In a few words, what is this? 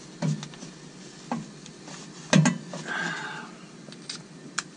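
metal housing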